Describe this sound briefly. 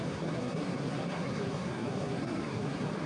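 Steady cabin noise inside an Airbus A380 on approach with its flaps extended: engine and airflow noise heard through the cabin wall as an even, unbroken rushing.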